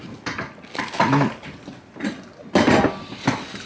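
Spoon clinking and scraping in a bowl of cereal: a few separate sharp knocks, the loudest about three seconds in.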